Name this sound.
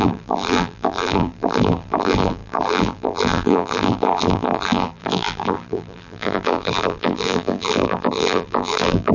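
spokeshave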